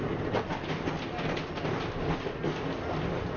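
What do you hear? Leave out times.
Vintage electric tram running, heard from inside the car: a steady hum from the motors and gearing, with the wheels rumbling and clicking over the rail joints.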